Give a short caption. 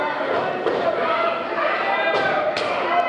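Overlapping voices of wrestlers and spectators shouting and talking throughout, echoing in a large hall.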